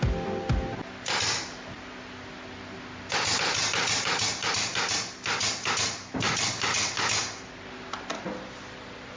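Pneumatic nail gun firing a rapid string of shots into plywood, four or five a second for about four seconds, each a sharp crack with a short hiss of air; a single shot comes about a second in.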